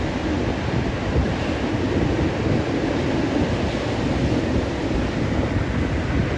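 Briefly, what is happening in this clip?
Ocean surf breaking and washing up a beach, mixed with wind buffeting the microphone in low rumbles.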